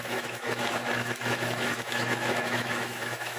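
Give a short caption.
Electric meat grinder running with a steady motor hum while grinding raw chicken heads, with an irregular crackling as the bone and flesh are forced through the plate.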